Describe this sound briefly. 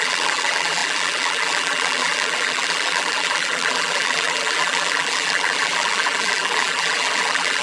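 Bee vacuum motor running with a steady, unbroken whir.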